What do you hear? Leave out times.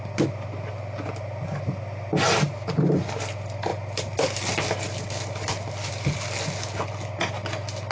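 Foil trading-card packs being torn open and crinkled, and cards shuffled and tapped down on the table, in an irregular string of crackles and taps. A steady low hum runs underneath.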